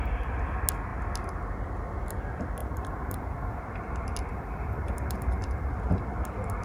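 Red mason bee emerging from its cocoon, chewing at the cocoon wall: faint, sharp, irregular clicks, about two a second, coming more often in the second half.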